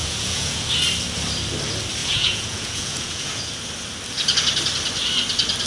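A small bird chirping in short high calls every second or two, with a fast rattling trill about four and a half seconds in, over a low background rumble.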